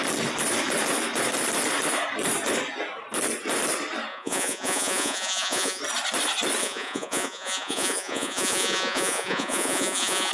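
Fireworks display going off: a nearly continuous string of rapid bangs and crackles from bursting shells, heavily compressed by the phone's recording.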